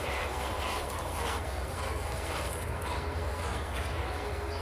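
Rottweiler moving about in grass: faint soft rustles and dog sounds over a steady low rumble on the microphone.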